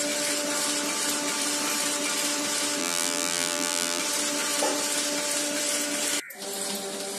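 Ryobi 3302M two-colour sheet-fed offset press running at high speed: a steady mechanical rush with a held hum and whine. About six and a half seconds in, the sound cuts out for an instant and comes back a little quieter, with its hum at a different pitch.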